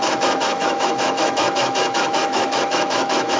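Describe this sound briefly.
Metal lathe running under load, its tool taking a rough turning cut along a cast-iron engine column: a steady high whine over a fast, even clatter.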